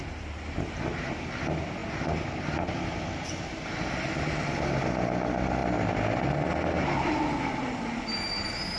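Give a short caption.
Scania 164L 620's 16-litre V8 diesel on open exhaust pipes running with a deep rumble.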